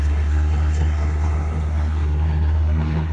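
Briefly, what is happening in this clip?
Small crawler bulldozer's diesel engine running steadily under load.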